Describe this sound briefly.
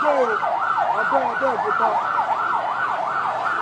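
Vehicle siren in a rapid yelp.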